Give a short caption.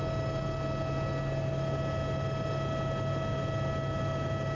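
Helicopter running in flight, heard from inside the cabin: a steady low drone with a constant whine above it.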